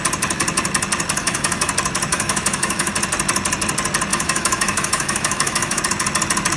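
Model Stirling engine in film-projector form running steadily at speed, its flywheels and linkage making a rapid, even mechanical ticking over a low hum.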